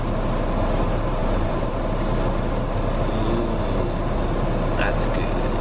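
Hyundai i40's heater fan blowing at full rush onto the windscreen to defrost it, a steady loud rush of air over the engine idling in Park.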